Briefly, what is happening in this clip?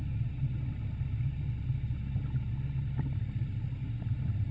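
Underwater scooter running steadily, heard as a loud, even low rumble, with a click and a couple of brief dropouts.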